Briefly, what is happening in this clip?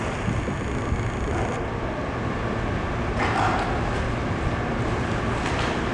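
Steady low background rumble and noise around an aquarium pool.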